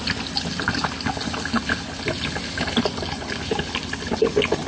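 Citronella torch fuel poured from a plastic bottle into a filter bag in a bucket, a faint trickle with small drips and splashes that grow a little louder near the end.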